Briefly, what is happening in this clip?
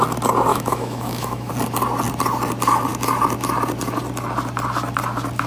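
Kitchen scissors cutting through a stack of phyllo dough sheets.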